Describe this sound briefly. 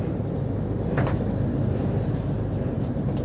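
A fishing trawler's deck machinery running steadily while the nets are worked.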